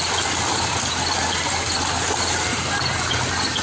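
Tilapia flapping and splashing in a seine net being hauled through shallow pond water: small irregular slaps and splashes over a steady low hum.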